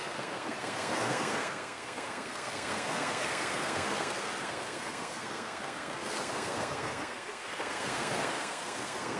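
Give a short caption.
Sea waves breaking and washing on the shore.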